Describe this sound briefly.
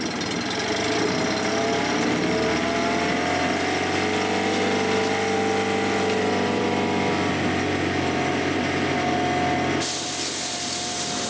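Honda 15 hp four-stroke outboard running.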